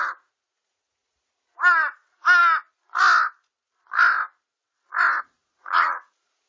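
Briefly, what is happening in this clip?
Large-billed crow calling.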